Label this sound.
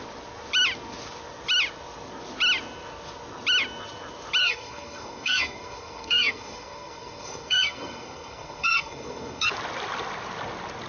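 wading bird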